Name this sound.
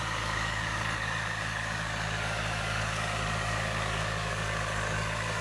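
tractor engine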